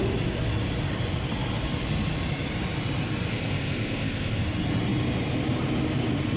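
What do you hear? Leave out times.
Steady machinery hum with faint low tones.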